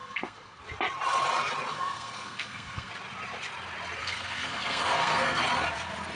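A motorcycle passing on the road, its noise swelling and fading about four and a half to six seconds in. Earlier there are a few sharp knocks, the loudest about a second in.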